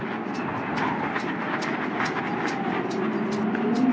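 Footsteps of a column of people walking through snow: repeated crunching steps a few times a second over a steady hiss.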